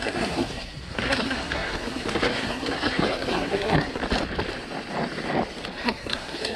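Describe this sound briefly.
Wind rushing over the microphone with a mountain bike rattling and clattering down a rough dirt trail at speed, knocks coming thick and irregular.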